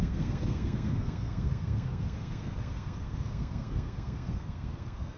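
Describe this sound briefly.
A car driving at road speed: a steady low rumble of tyre, engine and wind noise.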